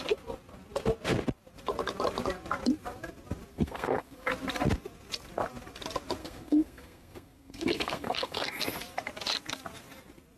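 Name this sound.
handling noise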